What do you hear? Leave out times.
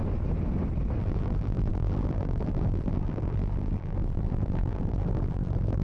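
Loud wind buffeting the microphone, with the rush of heavy storm surf breaking on the shore beneath it.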